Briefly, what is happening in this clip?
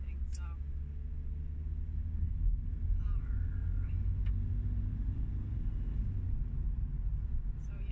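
Steady low engine and road rumble heard from inside the cab of a moving vehicle.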